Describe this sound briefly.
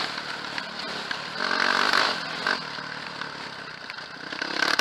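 Mountain bike rolling down a rough dirt and gravel trail.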